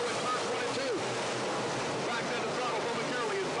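A pack of dirt-track Sportsman race cars running at speed, their engines blending into a loud, continuous drone. Individual engine notes rise and fall as cars pass and lift for the turns.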